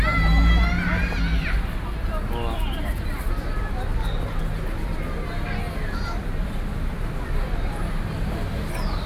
四四南村, 信義區, Taipei City - in the Park
4 November 2012, 15:06